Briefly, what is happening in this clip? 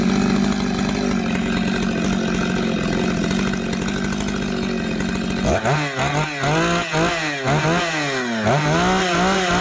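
Stihl MS 651 chainsaw's two-stroke engine, freshly fitted with a new cylinder and piston, idling a little fast.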